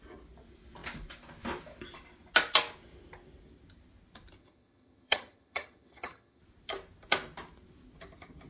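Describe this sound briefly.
Small plastic parts and tube fittings of an espresso machine handled by hand during a flow meter swap: irregular sharp clicks and taps.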